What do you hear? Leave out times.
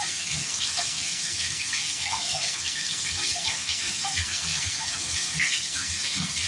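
Water running steadily into a bathtub, with bare feet stepping in slime and water.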